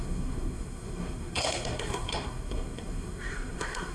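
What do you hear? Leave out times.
Steel clamping hardware on a milling machine table clinking and knocking as a casting is clamped down: the clamp nut, fixture plate and 1-2-3 blocks being handled and tightened. A few sharp metallic clinks.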